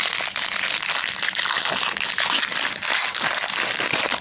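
Metallic foil wrapper of a 2006 Topps Bazooka baseball card pack crinkling and crackling steadily as hands grip, bend and work it open. The crackle dies away near the end.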